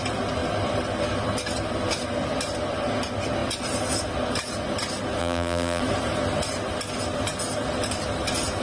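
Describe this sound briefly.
Metal spatula scraping and knocking against a wok as a thick chili paste is stirred, with irregular clicks of metal on metal. A steady hiss of the paste frying runs underneath.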